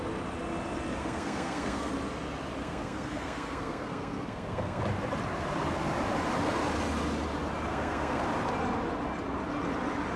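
Steady vehicle noise, a low rumble with hiss, the rumble swelling a little in the middle.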